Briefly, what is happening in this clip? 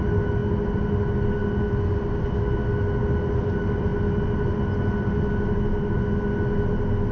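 Cabin noise inside a Boeing 737 MAX 8 taxiing: the CFM LEAP-1B engines running at low taxi power with a steady whine over a low rumble, with no change in power.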